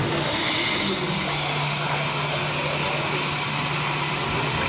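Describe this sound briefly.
Robotic milling cell machining a titanium fan blade under a coolant spray: a steady hiss over a low machine hum.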